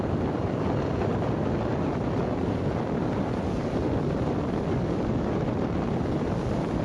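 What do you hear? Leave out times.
Steady rush of wind buffeting the microphone and water churning past a fast-moving motorboat, with engine noise underneath.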